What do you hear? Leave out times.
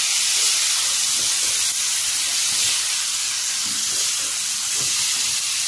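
Bitter gourd slices and chopped tomato sizzling as they fry in a nonstick pan, a steady high hiss, with soft scrapes of a wooden spoon stirring them.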